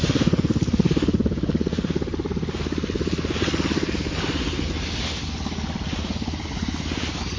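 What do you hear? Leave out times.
A boat's motor running steadily.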